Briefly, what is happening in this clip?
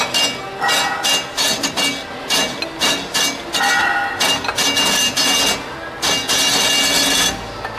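FDY-6L rod straightening machine working a steel rod through its straightening rollers.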